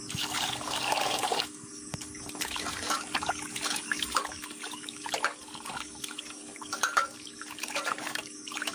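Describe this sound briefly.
Pieces of rohu fish being washed by hand in a steel bowl of water: irregular splashing and sloshing, with sharp knocks of fish and hands against the bowl.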